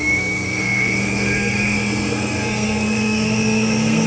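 A 1930s Hamilton Beach Model 27 milkshake mixer's 70-watt single-speed motor with sleeve bearings running steadily, with a steady hum and a high whine. The pitch creeps up over the first second or so as the motor reaches speed, then holds. It runs smoothly, in good working order.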